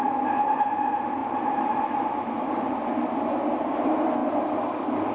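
Kobe City Subway 6000 series train running, heard from inside the car: steady wheel and track noise with a whine from the traction motors and Hitachi hybrid-SiC inverter, easing a little near the end.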